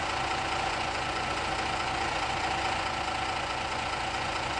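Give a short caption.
Fire engine idling steadily, a constant engine drone with a fast low beat and a steady whine over it.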